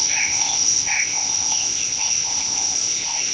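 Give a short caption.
Bush ambience.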